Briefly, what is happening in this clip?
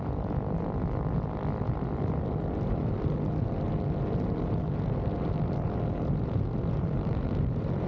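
Minibike engine running steadily under way, a small single-cylinder four-stroke of the Predator 212 kind, its pitch drifting up and down a little with the throttle.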